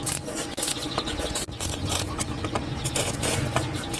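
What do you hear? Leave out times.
A hair dryer used as a forge blower runs steadily with a low hum, feeding air to the glowing charcoal, under frequent small clicks and scrapes of metal on metal from the steel rod against the stainless-steel forge bowl.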